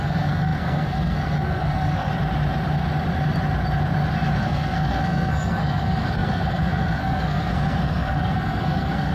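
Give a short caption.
A lash-up of diesel-electric freight locomotives running as the train pulls past: a steady engine drone with a held mid-pitched tone over it.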